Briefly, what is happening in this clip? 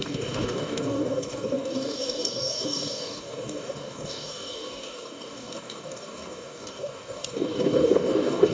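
Scuba regulator breathing heard underwater.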